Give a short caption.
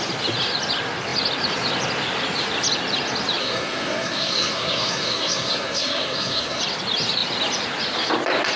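Many small birds chirping continuously in short high notes over a steady outdoor hiss.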